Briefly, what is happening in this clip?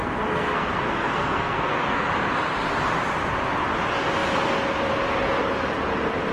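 Jet airliner engines at high power, a steady roar with faint steady hums underneath, as a Boeing 787 makes its takeoff run and rotates.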